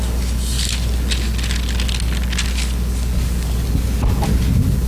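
Bible pages rustling and being turned as people look up a verse: a run of short, faint papery swishes over the first three seconds, then a single soft thump about four seconds in, over a steady low hum.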